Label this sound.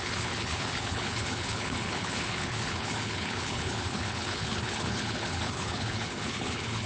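simmering food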